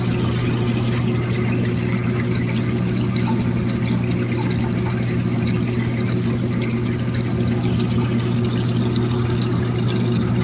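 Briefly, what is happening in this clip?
Steady hum of reef aquarium equipment with water circulating in the tank, unchanging throughout.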